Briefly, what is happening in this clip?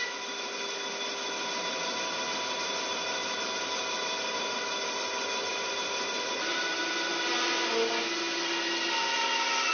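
Band saw running and cutting through a walnut log: a steady motor and blade whine over the hiss of cutting.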